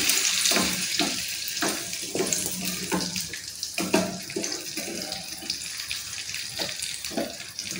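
Turmeric sizzling faintly in hot oil in a small steel pan, fading away, with a steel spoon stirring and clinking against the pan several times.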